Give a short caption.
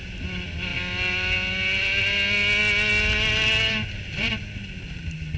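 Formula Mazda race car's rotary engine at high revs, heard onboard.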